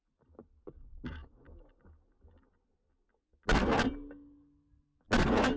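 Two very loud shotgun shots about a second and a half apart, each trailing off over about half a second, after a few seconds of rustling and small clicks.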